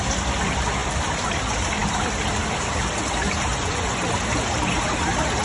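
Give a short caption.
Water running steadily off a shallow reflecting pool into a metal drain grating, a continuous trickling rush over a low rumble.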